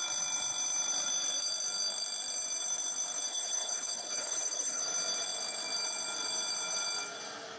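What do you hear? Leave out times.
Level-crossing warning bell ringing steadily, the signal that a train is approaching.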